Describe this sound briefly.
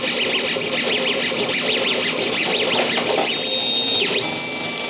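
AxiDraw pen plotter's stepper motors whining as the pen carriage moves.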